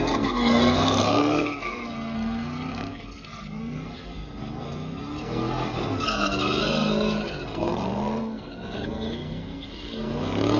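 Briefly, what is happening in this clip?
A muscle car doing donuts, its engine revving up and falling back over and over while the spinning rear tyres skid and squeal on the asphalt.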